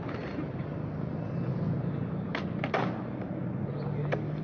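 Skateboard wheels rolling on concrete, with sharp clacks of the board about two and a half and three seconds in, the second by far the loudest: a half cab flip being popped and landed. One more lighter clack follows near the end.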